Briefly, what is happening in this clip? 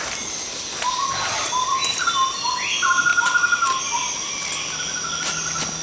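Rainforest ambience.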